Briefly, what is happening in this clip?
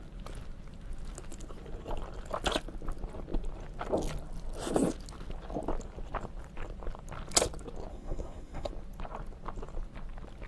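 Close-miked eating sounds: a mouthful of jajangmyeon noodles in black bean sauce being slurped and chewed, with irregular wet mouth clicks and smacks, a few of them sharper and louder.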